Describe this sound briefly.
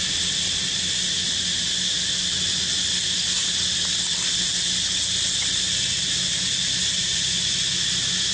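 Steady high-pitched insect chorus droning without a break, over a low rumble, with a few faint clicks.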